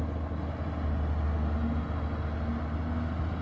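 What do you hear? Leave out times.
Diesel engine of a motor grader running steadily under load as it pushes crushed gravel with its blade, with a deep steady hum.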